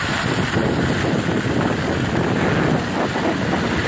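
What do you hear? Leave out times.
Steady wind rushing over the microphone mixed with the hiss and scrape of skis sliding on packed snow as the camera moves downhill.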